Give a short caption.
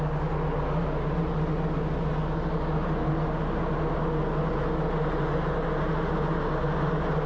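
Steady drone of a tanker ship's running machinery and ventilation, an even hum with a low tone that holds unchanged.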